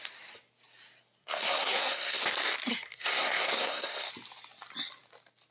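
Clear plastic packaging crinkling as clothing bundles wrapped in it are handled. It comes in two bursts, the first starting about a second in, with a soft thump in the middle of the first as a bundle is set down.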